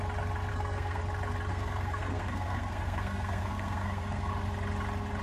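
Straight-piped AEC AH-690 six-cylinder diesel of a 1957 Brill CD-52 bus idling steadily with its muffler removed, a low, even exhaust pulse.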